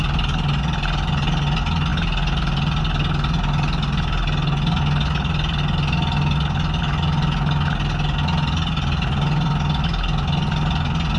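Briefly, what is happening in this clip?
Engine of a motorized outrigger fishing boat (bangka) running steadily under way, a constant drone with no change in pitch.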